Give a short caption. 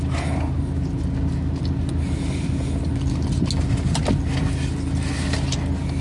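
Mouth sounds of chewing and biting into a slice of pizza: scattered soft crunches and wet clicks. Under them is a steady low hum inside the car.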